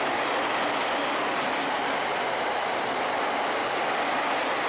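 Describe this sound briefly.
A train passing close by at speed.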